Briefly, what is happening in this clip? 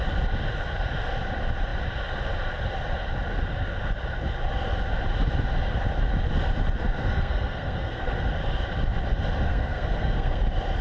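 Steady wind buffeting on the microphone and tyre noise from a bicycle riding over snow.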